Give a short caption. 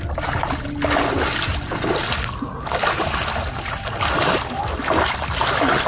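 Bare feet wading through a shallow stony stream, the steps splashing and sloshing irregularly in the water.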